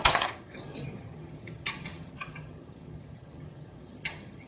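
Small plastic clicks and light knocks of a 9-volt battery being handled and fitted into a multimeter's battery compartment: a quick cluster at the start, the loudest, then a few scattered clicks, with more near the end.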